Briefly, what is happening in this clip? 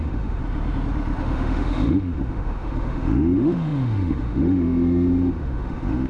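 Kawasaki Z900's inline-four engine, breathing through an Arrow exhaust with the dB killer removed, running at steady revs while riding.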